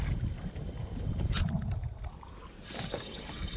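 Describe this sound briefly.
Wind buffeting the microphone over choppy lake water.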